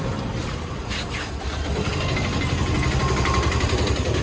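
A small motor vehicle's engine running steadily at low revs with a low, even throb. It grows a little louder about two seconds in.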